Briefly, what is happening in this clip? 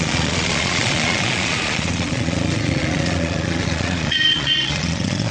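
Dragon train kiddie coaster running on its steel track: a steady low mechanical rumble.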